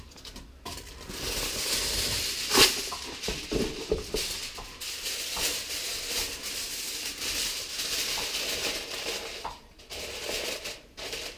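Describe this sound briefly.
Aluminium foil being pulled off the roll, torn and crinkled as it is shaped into a tent over a roasting pan, with a few knocks against the pan.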